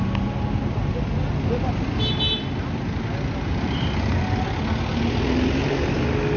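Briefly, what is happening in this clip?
Busy city street traffic: car and motorbike engines running steadily in passing traffic, with several short high-pitched toots scattered through.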